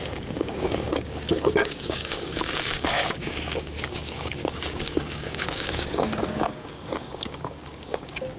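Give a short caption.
Close-up eating sounds: people biting into and chewing braised spicy chicken drumsticks, with many irregular wet smacks and clicks.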